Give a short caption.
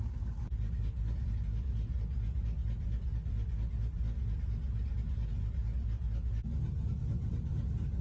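A Ram 1500's 5.7-litre Hemi V8, fitted with an aftermarket camshaft and long-tube headers, idling steadily. Its tone changes abruptly a few times.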